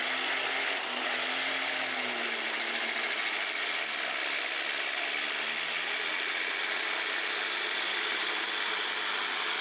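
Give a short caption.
Altered semi truck's diesel engine working hard under load while it pulls the sled, its pitch rising and falling.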